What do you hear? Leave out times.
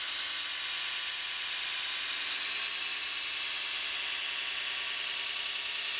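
Hydraulic RC model Caterpillar 14M motor grader's motors and gearing whining steadily as it works.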